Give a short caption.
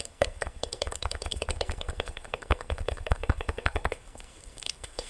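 Fingernails tapping rapidly on a small plastic tube held close to the microphone.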